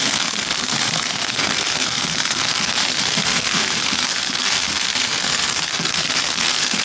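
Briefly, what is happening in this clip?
Pyrotechnic spark fountains hissing with a dense, steady crackle of tiny pops.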